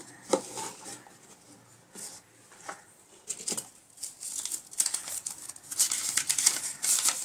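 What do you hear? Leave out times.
A few light taps and clicks from a small cardboard watch box being handled.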